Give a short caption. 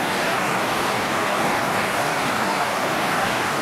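A wide river rushing over shallow rapids: a steady, even roar of moving water that doesn't change.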